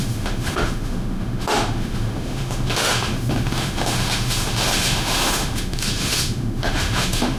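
Plastic wrapping on trading card packs being torn open and crinkled by hand, in irregular bursts with a sharp click about one and a half seconds in, along with the light rustle of cards being handled.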